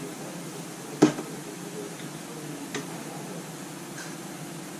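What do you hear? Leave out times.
A few sharp, scattered clicks from the computer keyboard under the hand at the desk.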